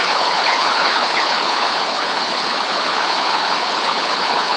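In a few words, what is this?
outdoor ambience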